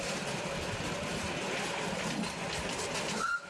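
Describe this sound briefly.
Ride-on miniature railway train running along its ground-level track, heard from aboard: a steady rolling rumble with small clicks of the wheels over rail joints and points.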